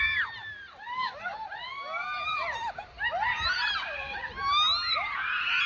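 Several people screaming together with high, overlapping, rising-and-falling cries: thrill screams of riders on a raft going down an enclosed water slide.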